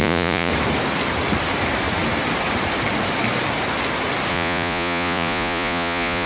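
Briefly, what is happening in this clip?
Heavy rain falling steadily, with several low rumbles of thunder.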